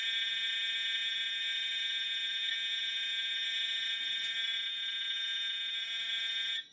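Fire alarm system horns sounding a loud, steady, continuous alarm tone, then cutting off abruptly near the end.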